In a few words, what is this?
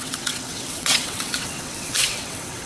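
footsteps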